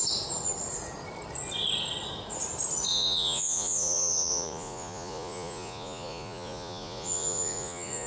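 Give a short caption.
Birds chirping and calling, many short high notes.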